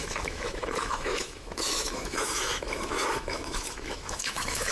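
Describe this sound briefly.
A person biting into and chewing a crisp-fried rice patty (a rice "sandwich"): repeated crunchy bites and crackling chews at an irregular pace.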